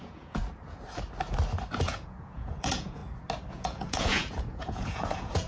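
A series of irregular sharp clicks and knocks, about a dozen.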